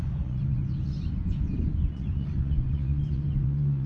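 Steady low rumble with a constant low hum, and a few faint high chirps over it.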